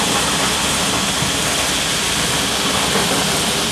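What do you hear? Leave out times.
Steady, loud hiss of a compressed-air spray nozzle blasting grout onto a rock face.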